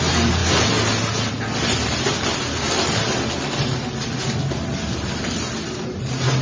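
Sheets of tissue paper rustling and crinkling as they are handled, folded and pressed flat along a glued seam, over a low steady hum.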